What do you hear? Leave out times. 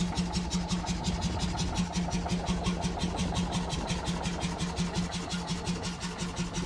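Ballot 1SD single-cylinder hot-bulb semi-diesel stationary engine running on its first start, with a steady, regular beat.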